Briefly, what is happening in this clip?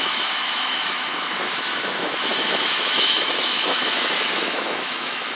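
John Deere 9360R four-wheel-drive tractor's diesel engine running under way as it pulls a grain cart.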